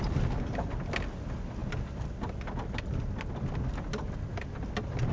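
Pickup truck rolling along a gravel road, heard from inside the cab: a steady rumble of tyres on gravel with many small stones crackling and ticking against the body.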